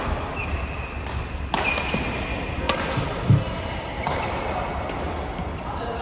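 Badminton rackets striking a shuttlecock during a rally: three sharp hits, roughly a second to a second and a half apart, with brief shoe squeaks on the court floor. A low thump about halfway through is the loudest sound.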